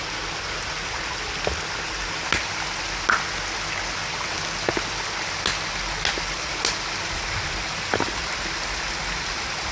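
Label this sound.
knock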